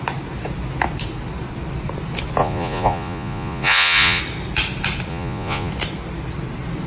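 Ring-pull tin of wet cat food being opened by hand: a few small clicks as the tab is worked up, then a loud crack about three and a half seconds in as the lid's seal breaks, with a short hiss after it. Several sharp metallic snaps follow as the lid is peeled back.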